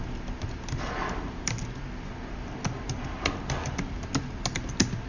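Computer keyboard typing: quiet, irregularly spaced key clicks as a line of code is entered.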